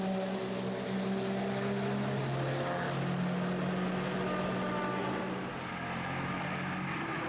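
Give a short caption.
Chrysler Viper GTS-R's V10 racing engine at speed.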